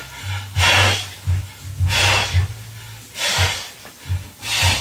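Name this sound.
breathing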